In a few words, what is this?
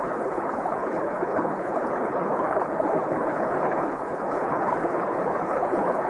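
waterfall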